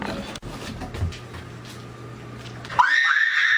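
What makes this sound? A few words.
scream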